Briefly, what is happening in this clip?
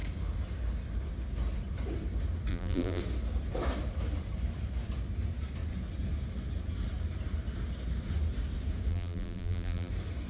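Freight cars of a Norfolk Southern manifest train rolling past: a steady rumble of steel wheels on the rails.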